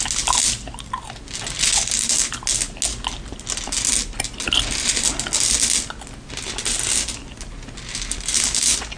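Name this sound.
chewing gum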